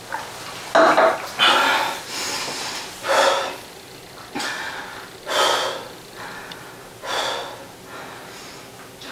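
A man breathing hard between sets of pull-ups: a run of heavy, noisy breaths about every one and a half to two seconds, the loudest and sharpest one about a second in. He is winded from the exercise.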